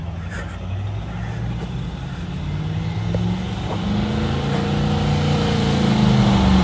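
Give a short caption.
An old box-body Chevrolet's engine approaching and growing steadily louder, its pitch rising and falling as it is driven and revved up the street.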